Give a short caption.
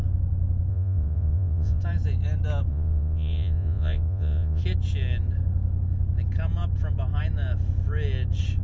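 Steady low rumble of road and engine noise inside a moving car's cabin, with a man talking over it.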